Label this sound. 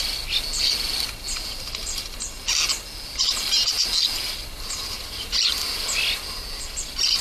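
starling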